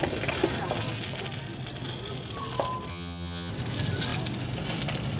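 Chive cakes (bánh hẹ) sizzling in oil in a wide, shallow pan, a steady hiss of frying.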